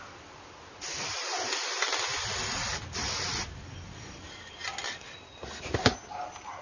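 Aerosol can of spray paint spraying in two bursts: a steady hiss of about two seconds, then a short one. A few faint ticks and one sharp click follow near the end.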